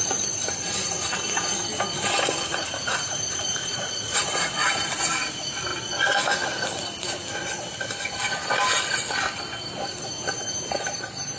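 Scattered light clicks and knocks of camp gear being handled, over a faint steady high thin ringing tone.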